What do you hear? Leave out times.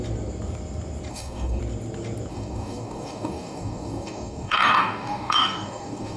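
White plates and a bowl knocking against the rim of a stainless-steel mixer-grinder jar as spices are tipped in. Four sharp clinks, each with a short ring.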